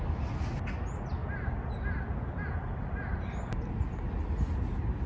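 Crow cawing, a run of four short caws about half a second apart, over a steady low rumble.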